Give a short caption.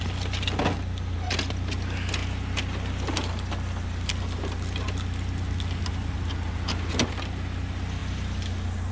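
Scrap being rummaged by hand in a plastic trash can: wooden slats, cords and wire clattering and rustling in many short knocks.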